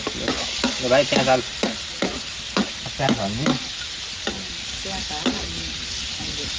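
Food frying in a pan with a steady sizzle, while a stirring utensil knocks and scrapes against the pan about a dozen times at an irregular pace, the knocks stopping about five and a half seconds in.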